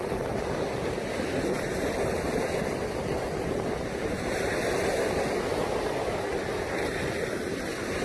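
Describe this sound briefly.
Lake surf washing on the shore, a steady rushing noise that rises and falls slightly, with wind buffeting the microphone.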